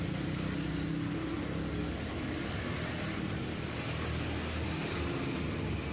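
Steady hum of motor traffic running by on the street, a continuous low engine drone.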